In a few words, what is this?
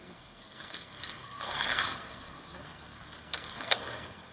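shovel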